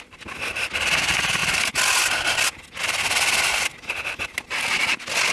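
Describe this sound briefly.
Sandpaper and a sanding block rubbing over the edges of a maple wooden paddle in the final hand sanding: repeated scratchy back-and-forth strokes, broken by short pauses.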